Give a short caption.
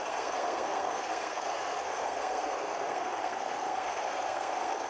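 Steady loud rushing noise of a bicycle ride picked up by a bike-mounted GoPro camera: wind and road vibration, with a constant mid-pitched hum under the hiss.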